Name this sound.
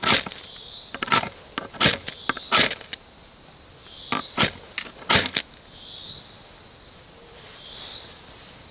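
ferro rod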